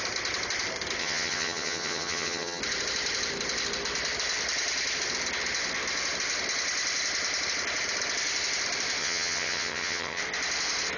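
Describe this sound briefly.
Yamaha RX-King two-stroke single-cylinder engine running loud and steady through an aftermarket 2R exhaust.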